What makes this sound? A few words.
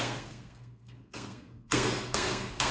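hammer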